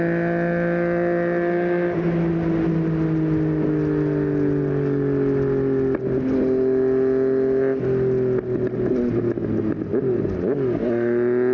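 Yamaha MT-09 inline three-cylinder engine through a Yoshimura R55 slip-on exhaust, heard on the move. It runs steadily, then falls slowly in pitch from about one and a half seconds in as the bike eases off. Several sudden changes in pitch follow in the second half, as gears change, and it climbs again near the end.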